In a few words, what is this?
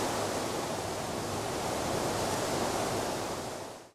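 noise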